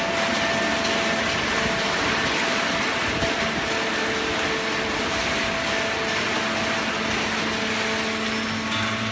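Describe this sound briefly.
Horizontal hydraulic baler machinery running.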